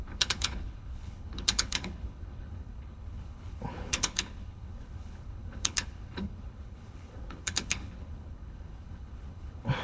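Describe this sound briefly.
Tekton torque wrench ratcheting on a shock skid bolt: short runs of sharp clicks, stroke after stroke, with pauses between as the bolt is tightened toward its torque setting.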